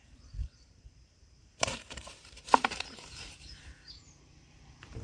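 Handling noise as a freshly caught fish is dealt with on grass: rustling with a few sharp clicks and knocks, the loudest about one and a half and two and a half seconds in, and low rubbing sounds near the end. Faint bird chirps and a steady high drone sit underneath.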